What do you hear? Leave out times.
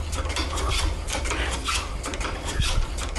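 Cleaning rod scrubbing a bore brush wet with ThorroClean back and forth through a rifle barrel.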